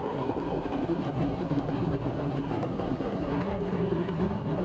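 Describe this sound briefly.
Softgloss Maxx automatic car wash: its cloth brushes scrubbing over the car amid running water, heard from inside the car.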